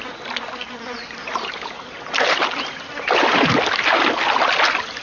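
Hippos splashing and sloshing as they move about in a pool. The water comes in two bursts past the middle, the second longer.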